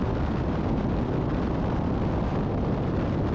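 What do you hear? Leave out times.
Steady wind buffeting and road noise on a camera mounted outside a vehicle travelling at highway speed, a constant rush with a heavy low rumble and no engine note standing out.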